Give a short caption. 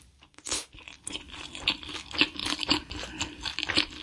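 Close-up crunching and chewing of crispy Kyochon Red Combo spicy fried chicken dipped in cheese sauce, the crisp skin crackling with each bite.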